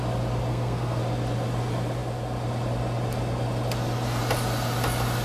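Steady machine hum with a strong low drone, with a few faint light clicks about three to four seconds in.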